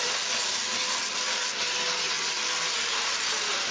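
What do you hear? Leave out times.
H0-scale model tram running around a layout under a steady hiss, with a faint whine that slowly rises and falls in pitch as it changes speed.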